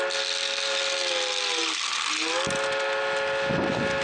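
Train whistle sounding a steady multi-note chord, sagging in pitch and breaking off about two seconds in, then sounding again and holding. A rattle joins it near the end.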